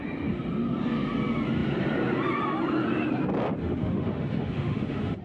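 Nemesis Reborn, a Bolliger & Mabillard inverted steel roller coaster, its train rushing through the trench under the track with riders screaming; the noise drops off sharply about four and a half seconds in.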